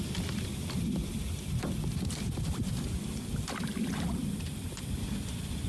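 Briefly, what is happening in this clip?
Small fishing boat on calm water: scattered light knocks and clicks from rod handling and the hull over a low rumble of water and wind.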